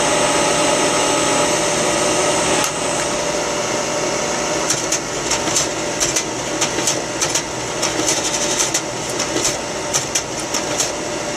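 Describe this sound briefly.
Kodak Ektagraphic III E Plus slide projector running, its cooling fan giving a steady whir, while the slide-change mechanism clicks each time the remote is pressed.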